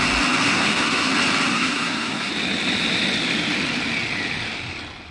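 Mitochiba electric food chopper whipping cold liquid cream toward stiff peaks, its motor running steadily with a whine, then winding down and stopping near the end as the press-down top is released.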